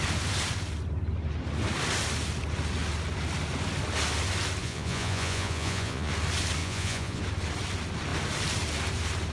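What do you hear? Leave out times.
Steady low drone of a boat engine under wind buffeting the microphone, with the wash of open sea water; the wind gusts come and go throughout.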